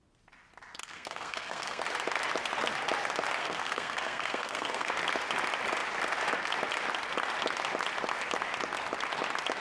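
Audience applauding: after a moment of near silence, clapping builds within about a second into steady, dense applause.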